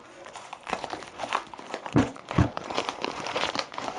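Clear plastic wrapping crinkling and tearing as it is pulled off a framed print, with two sharp knocks a little past halfway.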